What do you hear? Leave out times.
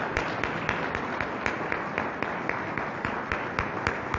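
Audience applauding.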